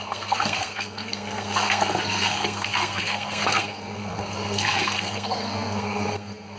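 Water splashing and trickling in a plastic bucket during floor mopping, in uneven swishes and splashes.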